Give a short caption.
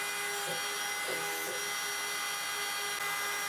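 Homemade CNC router's spindle running steadily with a high whine while a small end mill cuts 10 mm AlCuMg1 aluminium plate. Lower tones underneath briefly waver in pitch several times.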